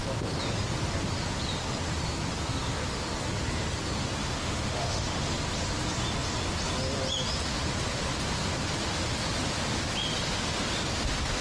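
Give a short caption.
Outdoor ambience.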